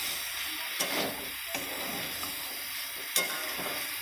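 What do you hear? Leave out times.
Ridge gourd and potato pieces sizzling in oil in a pan while a spatula stirs them, scraping and clicking against the pan now and then.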